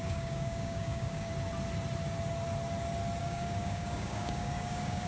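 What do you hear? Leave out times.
Ski plane's engine and propeller running loud, heard from inside the cabin, with a deep steady drone and a steady whine that creeps slightly up in pitch.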